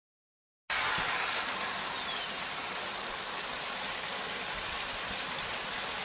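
Water spilling over a concrete fishway weir and splashing onto rocks below: a steady rushing noise that starts suddenly about a second in.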